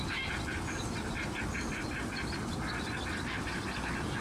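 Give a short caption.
Ducks quacking in quick repeated runs over a steady low background rumble.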